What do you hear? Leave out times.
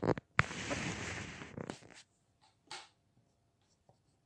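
Small plastic toy figurines being handled on a tabletop.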